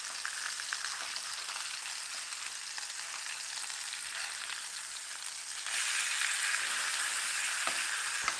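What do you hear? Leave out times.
Fish fillets sizzling as they fry in margarine and a little oil in a frying pan, with a spatula scraping and turning them.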